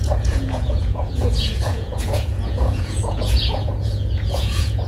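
Chickens clucking: a scattered run of short calls, faint over a low steady background hum.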